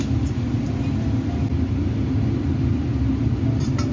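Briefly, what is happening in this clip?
Metal spatula clinking and scraping against a carbon-steel wok as slices fry in hot oil, with a light sizzle. Sharp clinks come scattered throughout over a steady low hum.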